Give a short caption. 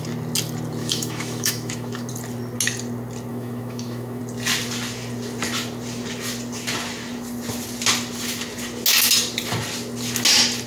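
Hard chunks of smoked clay knocking and clinking against a ceramic plate as they are handled.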